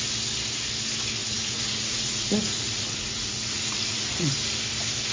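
Fish frying in hot oil in a pan on the stove: a steady sizzle, with a low hum beneath it.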